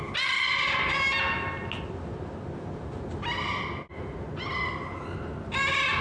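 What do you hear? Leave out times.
Pet parrots calling.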